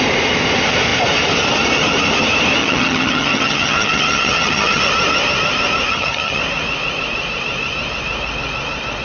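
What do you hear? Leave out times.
Thameslink class 700 electric multiple unit (Siemens Desiro City) running along the rails close by, its traction motors whining in shifting tones along with steady wheel and rail noise.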